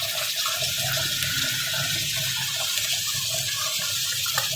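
Onions and ginger-garlic paste sizzling in oil in a frying pan over a low gas flame: a steady hiss with faint crackling.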